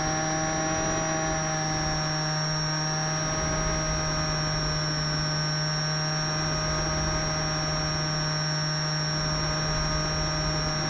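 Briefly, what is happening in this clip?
RC model canard airplane's motor and propeller running steadily in flight, heard from on board: a constant drone with a high whine, over low wind rumble from the airflow.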